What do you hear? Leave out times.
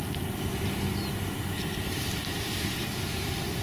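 Outdoor background: a steady low rumble.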